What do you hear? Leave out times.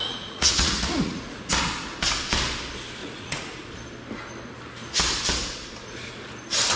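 Gloved punches landing on a heavy punching bag: sharp thuds and slaps in quick, uneven combinations.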